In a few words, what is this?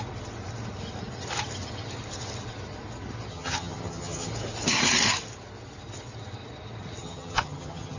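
porcupine quills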